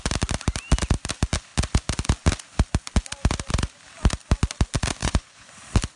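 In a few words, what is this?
firework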